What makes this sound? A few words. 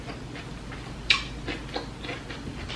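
chewing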